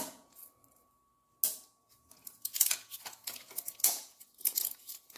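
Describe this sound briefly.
Plastic wrapping being peeled and torn off a toy capsule by hand, with crinkling and tearing crackles.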